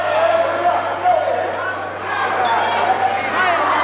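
A basketball bouncing on a hardwood gym court during play, under the chatter and shouts of a crowd in the stands, with a steady low hum throughout.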